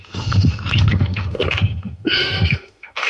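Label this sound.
pouring oil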